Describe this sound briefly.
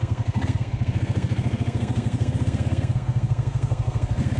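AKT motorcycle engine running at low speed on a rocky dirt track, the revs rising and falling over and over with the throttle. A few short knocks and rattles come from the bike over the stones.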